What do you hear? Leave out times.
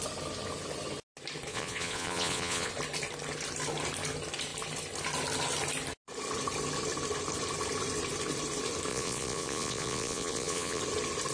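Water running steadily, as from a kitchen tap, broken by three brief drops to silence.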